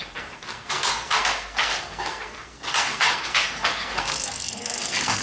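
Wooden handloom being worked, clattering and knocking in irregular bursts as the shuttle is thrown and the beater is pulled.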